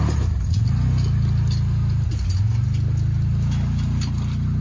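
CFMoto ZForce side-by-side UTV engine running at idle, its note dipping briefly twice, with faint metallic clicks.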